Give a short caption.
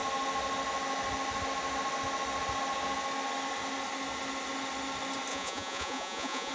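Cooling fan of a Soundstandard CA20 power amplifier running steadily just after power-on: an even whir with a faint high whine.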